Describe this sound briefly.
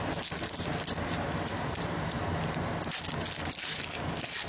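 Crinkling and crackling of a foil trading-card pack wrapper being torn open and handled.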